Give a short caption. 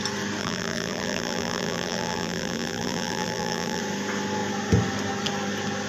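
A steady low hum, with small handling noises over it.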